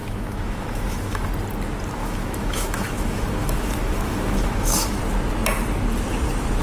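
Wet eating sounds and a few sharp clicks of a spoon against a plate of curry rice, over a loud steady low hum.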